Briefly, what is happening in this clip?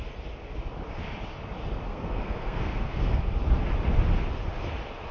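Boeing 737-800's CFM56-7B turbofan engines running at low taxi thrust, a steady hiss as the jet rolls slowly along. Wind buffets the microphone with an uneven low rumble that swells and fades.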